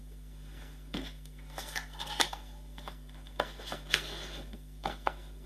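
Hands handling small cardboard calendar boxes and packaging: a sharp click at the start, then irregular crackly rustles and scrapes.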